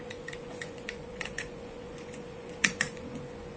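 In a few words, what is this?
Lego bricks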